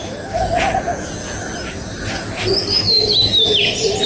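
Birds chirping, with a quick run of high chirps falling in pitch in the second half, over faint outdoor background noise.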